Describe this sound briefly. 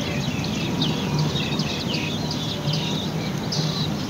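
Nestling songbirds begging at the nest.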